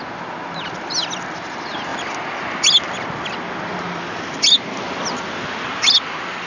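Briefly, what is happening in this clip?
Eurasian tree sparrows giving short, sharp chirps, scattered singly and in pairs.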